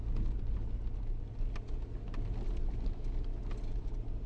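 Car driving over a rutted grass field track, heard from inside the cabin: a steady low rumble of engine and tyres with scattered small knocks and rattles.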